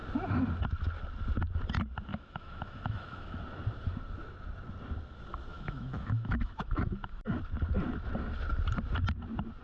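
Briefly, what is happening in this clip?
Ocean whitewater splashing and sloshing right against a mouth-mounted GoPro as a surfer moves through the shore break.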